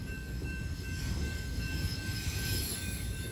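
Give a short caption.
Double-stack intermodal container train rolling past: a steady heavy rumble of wheels on rail, with a thin steady high-pitched tone over it and occasional brief clatters.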